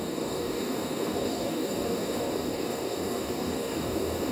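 Trangia gas burner running at full flame on a Primus canister, a steady hiss, under an aluminium Trangia T-Cup holding 300 ml of water that is close to the boil.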